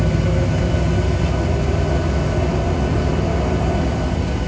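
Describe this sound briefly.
Boeing 737 jet engines running from inside the passenger cabin while the airliner taxis: a steady low hum with a whine of several tones.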